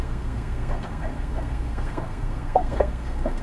6125 Habitat dr. - Leaky Drain
A leaky sink drain.